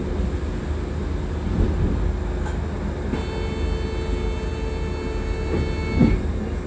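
Upper-deck cabin noise of a Wright Electroliner battery-electric double-decker bus on the move: a steady rumble. About halfway through, a steady high whine joins in for about three seconds and ends with a short knock.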